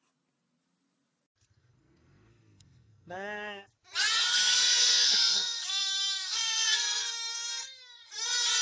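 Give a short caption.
A crowded pen of young livestock bleating.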